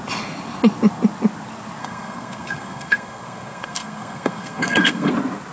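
Small metal wrenches clicking and clinking lightly as a toddler handles them and sets them down on a plastic toy counter, with scattered clicks and a busier cluster about five seconds in. About a second in come four short, quick voice sounds.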